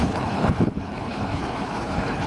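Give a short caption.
A vehicle engine running steadily, with wind buffeting the microphone in uneven low gusts.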